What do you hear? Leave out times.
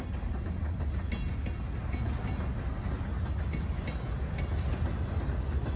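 Freight train of covered hopper cars rolling past: a steady low rumble of steel wheels on the rails, with short high clicks now and then.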